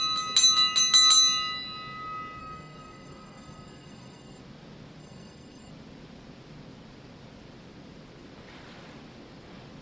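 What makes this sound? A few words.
bell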